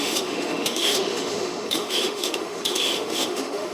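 A handheld vegetable peeler scraping along a raw sweet potato, peeling it in short repeated strokes about two a second.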